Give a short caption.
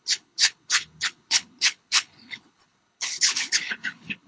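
Paper being handled and rubbed on a craft desk: irregular rustling and shuffling.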